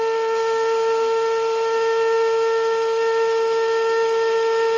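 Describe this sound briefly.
Steam locomotive whistles blowing one long continuous blast.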